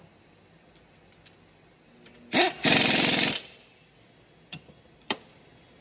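Pneumatic impact wrench on a long extension running a fastener on the truck's front steering knuckle: a quick blip, then a rapid hammering burst of under a second. Two sharp metal clinks follow near the end.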